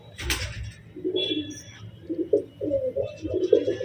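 Domestic pigeons cooing softly in a loft, a run of short low coos from about a second in, after a brief click about half a second in.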